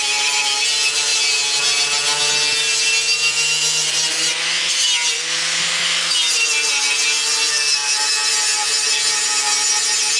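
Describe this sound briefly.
Electric angle grinder with a wire wheel brush scrubbing the painted metal grille of a 1953 Ford F100 pickup, stripping paint and rust to bare metal. A steady motor whine whose pitch wavers and dips as the brush is pressed on, over a scratchy hiss of wire on metal.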